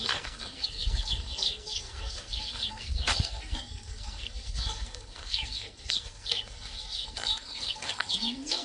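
Outdoor farmyard sound of a goat herd on the move: small birds chirp over and over above a low rumble, and a short rising animal call comes near the end.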